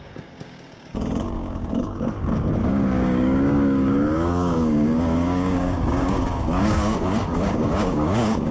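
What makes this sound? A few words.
dirt bike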